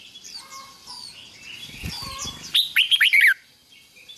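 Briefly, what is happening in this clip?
Red-whiskered bulbul singing.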